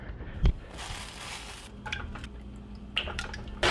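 A sharp click, a short hiss and a few small knocks, then near the end a loud burst of sizzling as beaten eggs cook in a hot nonstick frying pan.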